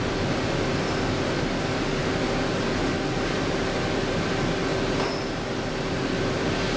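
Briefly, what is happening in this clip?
HONOR Seiki VL-66A vertical lathe running while it turns a brake drum: a steady, even machine whir with a constant hum-like tone through it.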